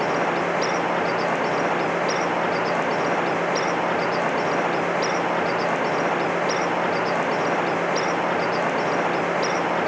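Steady outdoor background noise with a constant low hum, and faint, quick high-pitched chirps recurring irregularly throughout.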